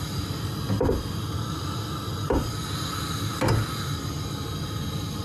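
Three short knocks of a metal tava against the gas hob's cast-iron pan supports as it is held upside down over the burner: a double knock a little over half a second in, another about a second and a half later, and a last one about a second after that, over a faint steady hiss.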